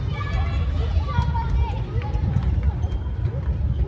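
Voices talking in the background, faint and off-mic, over a constant low rumble.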